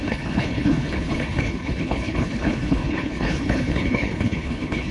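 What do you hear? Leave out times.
Deutsche Bahn Intercity coaches rolling past on a through track, with a continuous rumble and a rapid run of clicks from the wheels over the rail joints.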